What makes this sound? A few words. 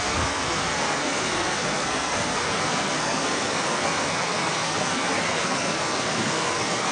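waterfall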